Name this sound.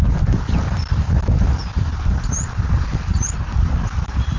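wind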